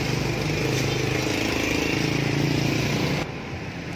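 An engine running steadily, swelling slightly, then cut off abruptly just over three seconds in, leaving a quieter background hum.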